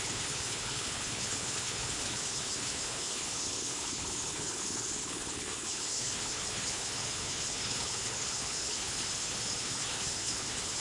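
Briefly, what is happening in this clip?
Areca nut grinding mill, driven by an 8 hp diesel engine through a belt, running steadily and loudly while it grinds dried areca nuts into powder: an engine hum under the even hiss of the grinding.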